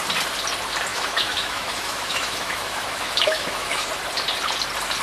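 Battered pork pieces deep-frying in hot oil during their first fry: a steady sizzling crackle.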